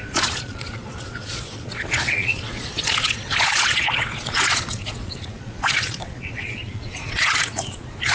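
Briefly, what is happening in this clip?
Shallow pond water splashing and sloshing in irregular short bursts as hands grope inside a bamboo polo fish trap and around a plastic basin of caught fish.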